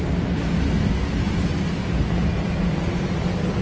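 Steady low rumbling background noise of an outdoor urban setting, with no distinct events.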